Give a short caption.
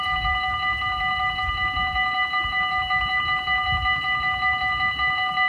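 Dutch level-crossing warning bells ringing continuously, a steady multi-tone ringing that does not change, sounding while the barriers are down. A low rumble runs underneath.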